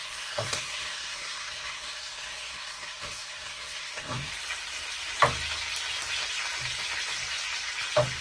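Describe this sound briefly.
Bacon and mini sausages sizzling steadily as they fry, the bacon turning crisp, with occasional short knocks of a utensil stirring them around.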